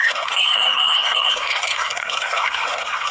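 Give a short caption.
Steady rushing of flowing water.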